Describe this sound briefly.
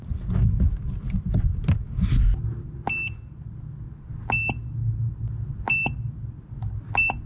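A 2004 Honda Civic driver's seat belt latch plate clicks in and out of its buckle several times.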